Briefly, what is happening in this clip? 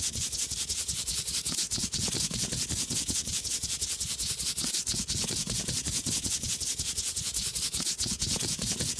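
Paintbrush rubbing over paper: a steady, scratchy brushing made of many small strokes.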